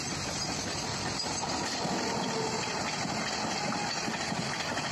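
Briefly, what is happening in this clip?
A WAP-7-hauled express of LHB coaches running past close at speed: a steady loud rush of rolling noise and wind, with a quick clatter of wheels over the rail joints.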